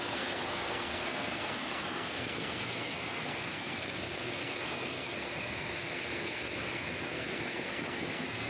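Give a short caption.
Steady rush of water, falling into a koi pond and circulating through a pool, with a low steady hum beneath it.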